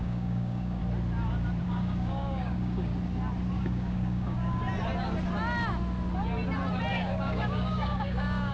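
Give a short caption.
Motorised outrigger boat (bangka) engine running at a steady cruising pitch while under way.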